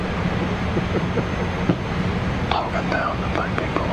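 A man speaking in a low, half-whispered voice, a remark picked up by an open studio microphone, over a steady low hum.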